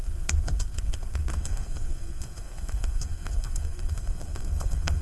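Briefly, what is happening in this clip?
Typing on a computer keyboard.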